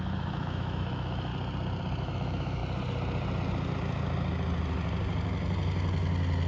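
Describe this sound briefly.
Mack cab-over truck's diesel engine running under heavy load as it drags a weighted pulling sled in a truck pull.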